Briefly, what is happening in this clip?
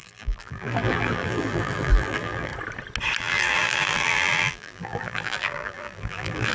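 A diver breathing through a scuba regulator underwater.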